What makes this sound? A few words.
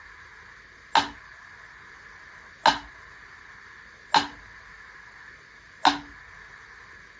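metronome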